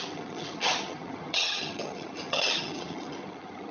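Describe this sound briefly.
Square steel tubing and locking clamps clinking and knocking against a perforated steel welding table as the pieces are positioned and clamped.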